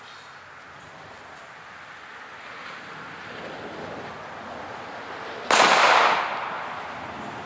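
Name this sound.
pistol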